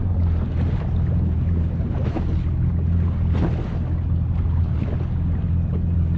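Yamaha jet ski engine running steadily, with water splashing along the hull and wind buffeting the microphone.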